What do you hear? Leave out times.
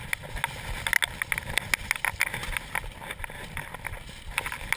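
Mountain bike ridden fast down a wet, muddy trail: a constant rattle of sharp knocks and clatters from the bike over rough ground, over the hiss of tyres through mud and slush.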